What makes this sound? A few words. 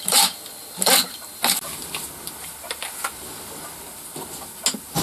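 cordless drill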